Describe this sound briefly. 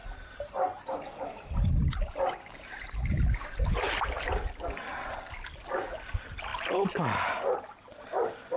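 Water sloshing and dripping in a shallow garden pond as someone wades through it, in irregular splashes with a few dull low thumps.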